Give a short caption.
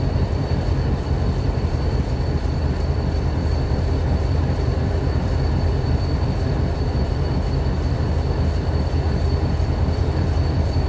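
Idling diesel engine of BNSF locomotive 7876, running steadily with a faint high whine over its low drone.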